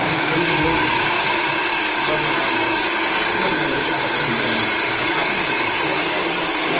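Electric drive and gearing of radio-controlled construction models, a Bell B40D articulated dump truck model among them, running with a steady mechanical whir and gear noise.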